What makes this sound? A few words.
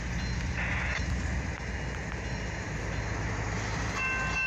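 crossing bell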